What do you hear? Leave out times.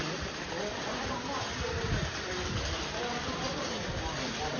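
Busy pedestrian shopping-street ambience: overlapping voices of passers-by in a steady background murmur.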